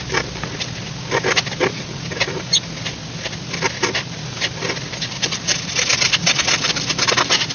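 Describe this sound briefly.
Monami Plus Pen 3000 fibre-tip pen scratching on paper in quick, short hatching strokes, coming in dense runs of rapid scratches with brief pauses between.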